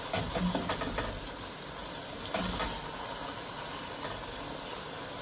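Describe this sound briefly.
Pepper-and-tomato sauce hissing gently as it fries in a pot.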